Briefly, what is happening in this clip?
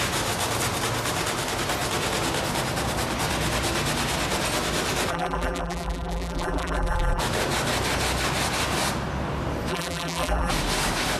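Stiff-bristled hand brush scrubbing a wet, foamy rug in fast back-and-forth strokes, the bristles rasping over the wet pile. The strokes stop briefly a few times.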